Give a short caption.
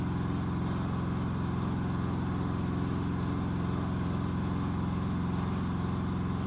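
Self-loading concrete mixer's 3 kW motor running with a steady low hum while its hydraulic loading hopper is raised.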